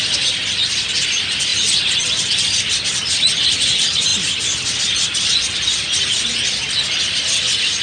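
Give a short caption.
A flock of caged budgerigars chattering, a dense, continuous mass of high twittering chirps.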